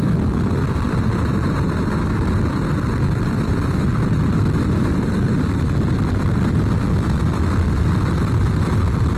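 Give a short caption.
Steady drone of a jump plane's engine mixed with rushing air.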